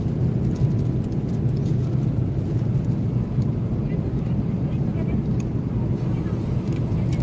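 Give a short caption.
Steady low rumble of airliner cabin noise in flight.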